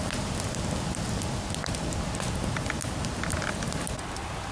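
Split firewood burning in an open brick-ringed fire pit, crackling with sharp, irregular pops, a few of them louder than the rest.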